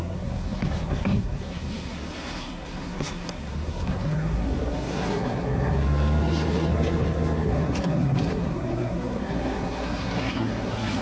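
Scania L94UB city bus's diesel engine and ZF automatic transmission running, heard from inside the passenger cabin. The engine pulls louder about halfway through, then eases off, with a few short rattles from the bodywork early on.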